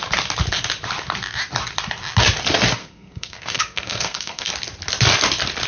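Plastic trading-card pack wrapper being torn open and crinkled in gloved hands, with two louder crackling bursts, one about two and a half seconds in and one about five seconds in.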